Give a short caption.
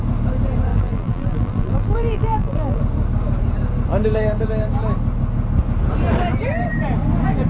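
Engine of an open-sided safari truck running steadily.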